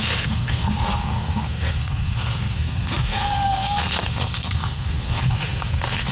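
Insects droning in one steady high tone over outdoor background, with a few faint clicks and one short clear pitched call about halfway through.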